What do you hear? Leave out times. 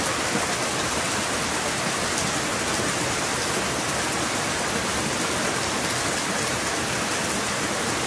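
Steady rain falling: an even hiss, with faint ticks of single drops.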